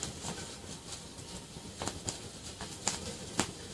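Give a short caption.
Kittens play-fighting on a cloth-covered bed: faint scuffling on fabric with scattered light clicks from paws and claws.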